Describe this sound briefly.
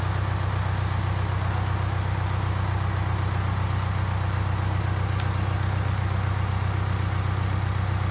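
Backhoe engine running steadily at a low, even hum.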